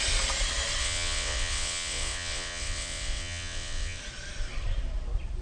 Soundscapes > Urban
Small, cheap, manual rotary mower making several passes on a small lawn. You hear the stereo sound of the mower going by several times. You can hear a bird chirping at the beginning, a car passing by at one point, then a neighbor's air conditioner starting up near the end. There's a bit of wind noise in the quieter sections. No EQ, Compression, or other processing was used. Please consider commenting and letting me know if you use this in a published work. I would like to hear it.